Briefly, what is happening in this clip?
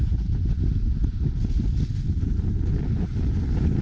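Loud, steady wind rumble on a moving camera's microphone as it travels downhill, with a hiss of snowskates sliding over slushy snow now and then.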